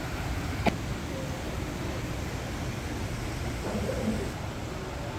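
Small artificial waterfall pouring into a rock fish pond: a steady, even rush of falling water, with one sharp click about half a second in.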